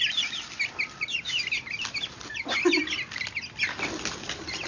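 Young chicken chicks peeping continuously in many quick, high, falling chirps, with a single louder, lower sound about three seconds in.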